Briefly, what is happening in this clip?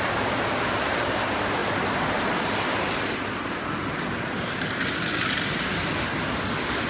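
Automatic rollover car wash running: rotating cloth brushes scrubbing over a small hatchback's wet body with water spraying, over a steady low machine hum. The noise changes character a couple of times as the brushes move along the car.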